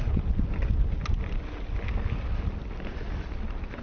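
Wind buffeting the microphone over the rumble and rattle of a mountain bike rolling down a rough gravel trail, with a few sharp clicks about a second in.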